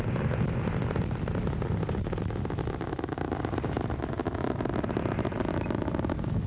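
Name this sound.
rocket launch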